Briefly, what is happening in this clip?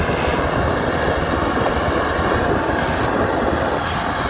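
Steady engine and road noise from a farm tractor towing a trailer of rice sacks and motorbikes travelling along the road.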